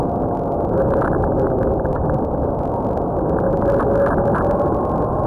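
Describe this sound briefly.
Loud, steady rushing roar picked up by the microphone of an Estes Astrocam riding on a model rocket as it lifts off on a C6-5 motor and climbs: motor thrust and air rushing past the airframe.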